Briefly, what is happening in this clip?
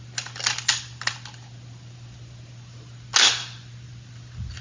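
Nerf blaster handled with a few quick clicks.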